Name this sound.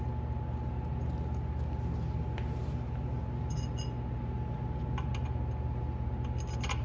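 hand tools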